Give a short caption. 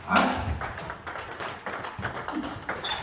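Table tennis knock-up: the plastic ball clicking back and forth off bats and table in a quick run of sharp ticks.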